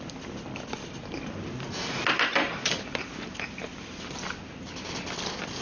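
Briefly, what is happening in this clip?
Close-miked eating sounds: chewing a mouthful of fried rice.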